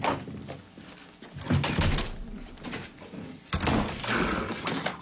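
A door being opened and shut among a string of knocks and thumps as a man hurries into a bathroom, the loudest bang about three and a half seconds in.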